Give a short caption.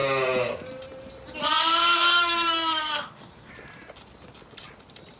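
Zwartbles lambs bleating.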